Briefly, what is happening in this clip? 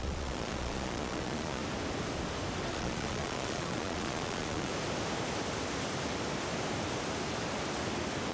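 Flood-swollen Winooski River rushing over rapids: a steady, dense rush of churning muddy water.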